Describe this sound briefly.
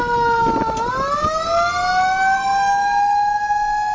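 Fire truck siren wailing, two tones sweeping slowly up and down out of step with each other, heard from inside the cab.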